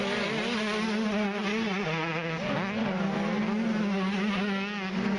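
125cc two-stroke motocross bikes racing, several engines revving hard at once, their pitch rising and falling as the riders work the throttle over the jumps.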